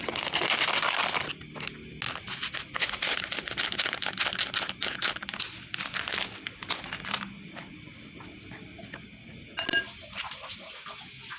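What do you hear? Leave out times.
Plastic seasoning packets crinkling and rustling as they are handled and emptied over a bowl, in a dense run of crackly rustles.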